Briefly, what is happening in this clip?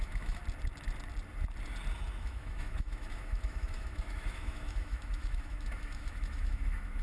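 Wind buffeting the microphone of a camera on a fast-moving bicycle, a steady low rumble mixed with tyre and road noise. Faint engine tones from the traffic ahead slowly rise and fall.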